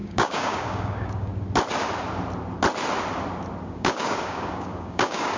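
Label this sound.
pistol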